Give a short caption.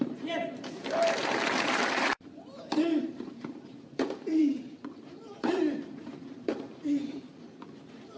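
Tennis rally on a clay court.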